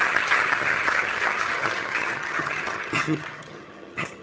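Audience applauding, the clapping fading away over about three seconds.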